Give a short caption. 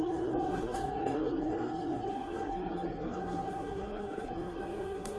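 Electric train's traction motor whine from a Toei 5300 series car, several steady tones held at one pitch and slowly fading, with a few sharp clicks of the wheels over rail joints.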